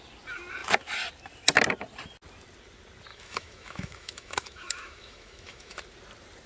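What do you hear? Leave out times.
Knife chopping green peppers on a wooden cutting board.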